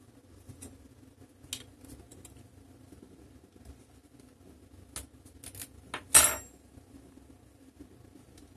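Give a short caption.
Scattered small clicks and taps of a screwdriver and screws against the plastic bottom case of an HP Pavilion 15 laptop as the case screws are driven back in.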